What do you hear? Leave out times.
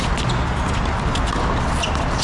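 Tennis rally: several sharp pops of balls being struck and bouncing at irregular intervals, with footsteps and shoe scuffs, over a steady low rumble.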